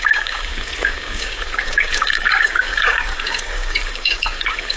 Hydrophone under the bridge on Sartai lake